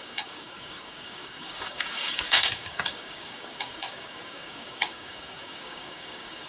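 Computer mouse clicking: about five single sharp clicks at irregular intervals, the loudest about two seconds in, just after a brief rustle.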